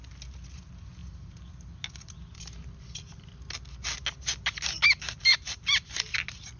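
Dry bamboo leaves and twigs crackling and snapping as a Taiwan giant bamboo shoot is worked and cut free at its base, with three short high squeaks about four and a half to five and a half seconds in.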